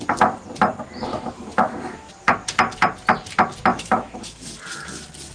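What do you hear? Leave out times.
Stone roller knocking and grinding on a flat Sri Lankan grinding stone (miris gala), crushing garlic, peppercorns, ginger and goraka.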